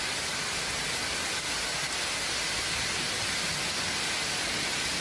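Steady, even rushing hiss of floodwater pouring across a flooded street.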